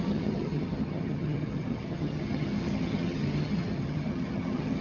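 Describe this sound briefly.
A train running past on the track, wheels rumbling and clattering without a break.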